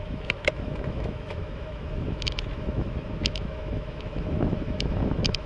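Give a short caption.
Wind buffeting the microphone of a camera carried on a moving road bicycle, a steady low rumble.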